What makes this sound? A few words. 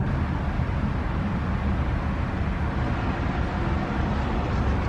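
diesel locomotive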